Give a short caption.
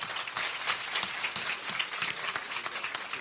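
Audience applauding.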